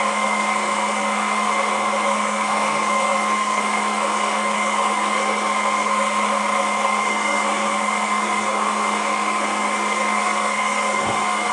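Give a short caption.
BGA rework station's hot-air heater blower and fans running steadily: a continuous hum with several held tones while the heaters follow an automatic reflow profile.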